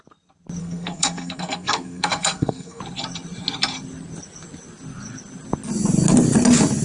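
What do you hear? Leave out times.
Light metal clicks and knocks of compressor pump parts being handled and fitted, over a faint steady hum.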